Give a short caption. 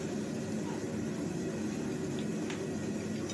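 Farrier's steel hand tools working on a horse's hoof and shoe.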